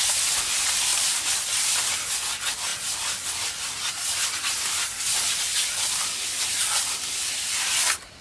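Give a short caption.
A small plastering tool rubbed over fresh cement render on a wall, smoothing the surface: a continuous gritty scratching, broken by three brief pauses.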